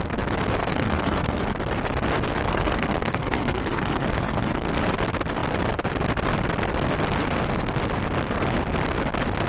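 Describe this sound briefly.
Steady wind and road rush from a car moving at highway speed, loud and even, with wind buffeting the microphone.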